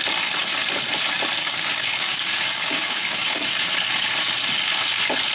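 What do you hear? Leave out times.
Chicken wings sizzling steadily as they brown in hot oil in a metal wok, with scattered sharp clicks of metal tongs against the pan as the wings are turned.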